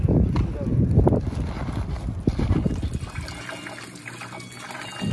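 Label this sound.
tap water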